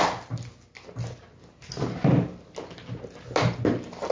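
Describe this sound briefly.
Metal staples being pried up and pulled out of a cardboard shipping box with hand tools: scattered sharp clicks, scrapes and cardboard rustling.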